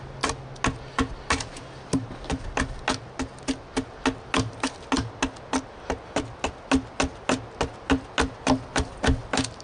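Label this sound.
hatchet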